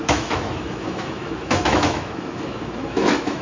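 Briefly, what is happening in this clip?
Strapped metal bread tins clattering as they are handled and set down on a stainless steel bench: about five sharp knocks.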